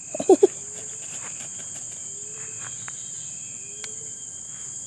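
Steady, high-pitched insect chorus. About half a second in comes a brief, louder sound made of three quick pitched pulses, and a faint short rising call repeats about every one and a half seconds.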